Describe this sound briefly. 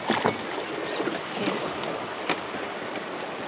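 Steady hiss of water and wind around plastic sea kayaks rafted together, with a scattered handful of short knocks and taps from the hulls and decks.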